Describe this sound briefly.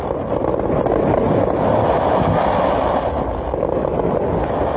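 Fireworks display: a dense, continuous run of aerial shell bangs and crackling.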